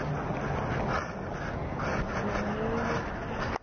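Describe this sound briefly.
Loud, rushing wind and road noise on a motorcycle helmet camera as a downed rider slides along the highway after a crash, with a faint engine hum gliding up and down underneath.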